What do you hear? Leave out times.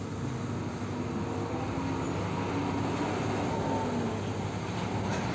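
Large Hino fuel tanker truck driving past close by.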